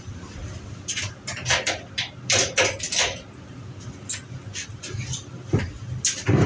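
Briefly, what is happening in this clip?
Scattered faint clicks, knocks and rustles of someone rummaging out of sight for a spare key.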